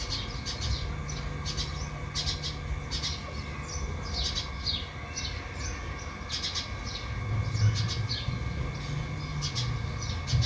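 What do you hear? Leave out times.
Small birds chirping over and over in short, irregular notes, over a steady low hum.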